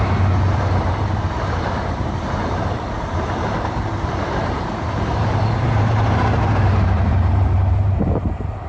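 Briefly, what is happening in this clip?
High Speed Train (InterCity 125) with Class 43 diesel power cars 43366 and 43207 passing at speed.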